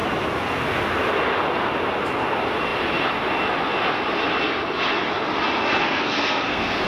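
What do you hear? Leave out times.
Airbus A330 twin jet engines at climb-out power passing low overhead just after takeoff: a loud, steady engine noise.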